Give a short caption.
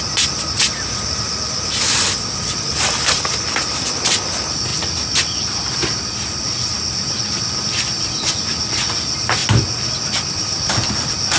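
Steady high-pitched insect chirring, with scattered clicks and knocks over it.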